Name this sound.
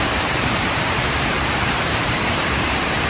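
fountain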